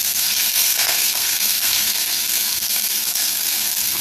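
Sliced red onions sizzling as they fry in hot cooking oil, stirred with a silicone spatula that gives a few light knocks against the pot.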